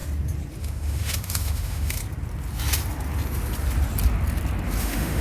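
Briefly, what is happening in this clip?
Pruning shears snipping bougainvillea twigs: a scatter of sharp clicks with leaves and branches rustling, over a steady low rumble.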